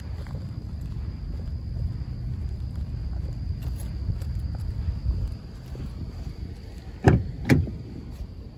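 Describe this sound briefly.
Handling a delivery bag and getting into a car: a low rumble of movement.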